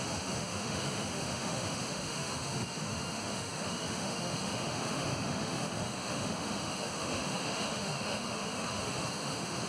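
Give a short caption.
Fire hoses spraying water fog onto a burning hydrocarbon pool fire: a steady rushing of water spray that runs on without a break.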